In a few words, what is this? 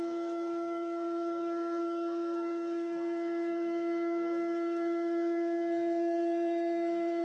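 siren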